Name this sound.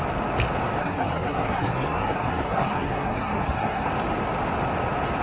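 room noise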